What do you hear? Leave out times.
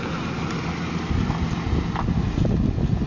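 1999 GMC 3500 pickup's 5.7-litre V8 gas engine running at a steady idle, with wind buffeting the microphone.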